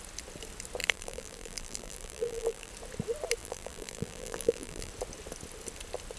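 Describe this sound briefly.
Muffled underwater sound picked up by a submerged camera: a low rumble with many scattered faint clicks and crackles, and a few short squeaky tones.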